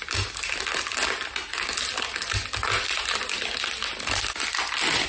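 Plastic wrapper of a 2-in-1 foam scrub pad being pulled open by hand: irregular crinkling and crackling throughout, with a few soft handling bumps.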